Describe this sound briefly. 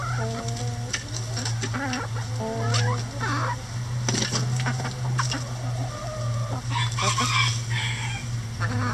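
A flock of backyard hens clucking and chattering in short, scattered calls as they crowd and peck at a hanging cabbage, with a few sharp taps among the calls. A steady low hum runs underneath.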